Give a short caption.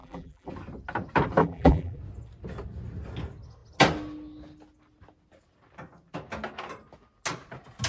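Camping gear being handled and moved about: repeated knocks, thumps and clatter as things are pulled from a camper trailer's rear hatch and set down, in uneven bursts with short pauses.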